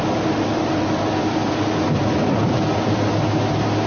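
Steady low hiss with a faint hum and no distinct events, swelling slightly about two seconds in.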